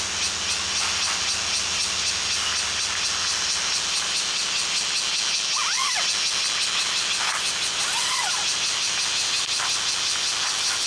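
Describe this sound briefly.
Chorus of cicadas buzzing in a steady, rapidly pulsing high-pitched drone.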